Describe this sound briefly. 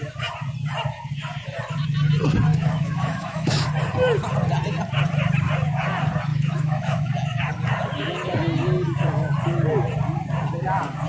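Hunting dogs barking and yelping during a wild-boar chase.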